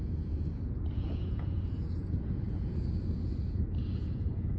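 Fishing boat's engine idling: a steady low rumble.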